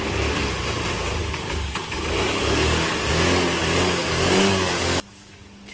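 A vehicle engine running and revving, its pitch rising and falling, mixed with a rough low rumble. It cuts off suddenly about five seconds in.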